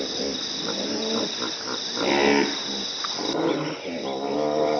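An animal calling several times in short, pitched calls.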